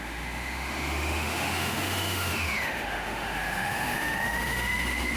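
Mack LEU garbage truck accelerating past. Its engine and drivetrain whine rises in pitch, drops at a gear change just before three seconds in, then climbs again.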